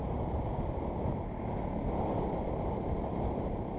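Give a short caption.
Motorcycle engine with a turbo exhaust, fed by modified Yamaha Mio 115 carburettors, running under way.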